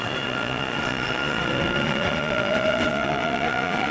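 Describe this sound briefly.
Busan Subway Line 2 train with Woojin IGBT-VVVF traction equipment approaching through the tunnel, growing steadily louder as it nears.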